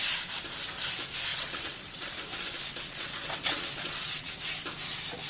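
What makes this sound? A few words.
paintbrush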